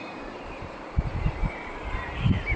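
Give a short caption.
Small songbirds singing and chirping.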